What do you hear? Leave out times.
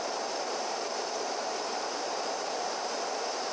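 Steady aircraft engine and airflow roar heard from inside an aircraft cabin.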